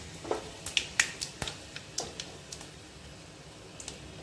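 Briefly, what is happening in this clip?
Panch phoron seeds and whole spices crackling in hot mustard oil in a kadhai.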